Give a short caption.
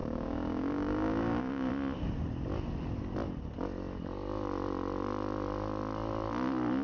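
KTM dirt bike engine revving up and down through the gears while riding off-road, heard from a helmet-mounted camera.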